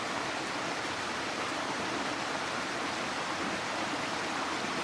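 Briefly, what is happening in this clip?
Small cascade of a rocky creek pouring over boulders: a steady rush of falling water.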